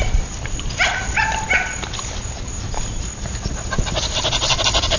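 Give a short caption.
Small dogs barking and yipping in short bursts.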